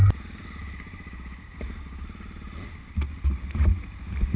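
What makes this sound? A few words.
motorcycle engine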